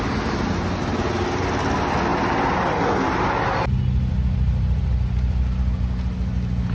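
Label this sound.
car engine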